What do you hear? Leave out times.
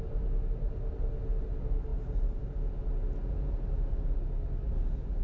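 Steady engine and road rumble heard inside a moving Ford's cabin, with a faint hum that drifts a little in pitch.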